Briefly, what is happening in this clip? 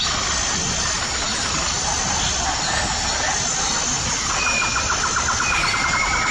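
Outdoor ambience of birds chirping.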